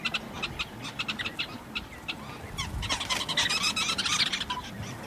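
A flock of sociable weavers chattering: many short, high chirps, growing denser and louder from about three seconds in, then easing off.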